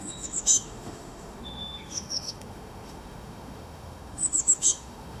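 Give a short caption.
Small songbird calling: three quick runs of four or five high, falling notes, with softer chirps between them, over a faint steady hiss.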